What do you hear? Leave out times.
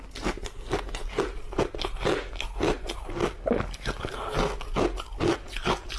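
Ice being bitten and chewed: a dense, continuous run of sharp crunches.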